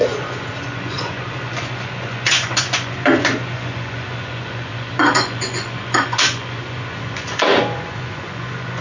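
A scattered run of light clinks and knocks as a metal funnel and a glass jar are handled and set on a tabletop beside a glass hydrometer cylinder, the loudest knock near the end.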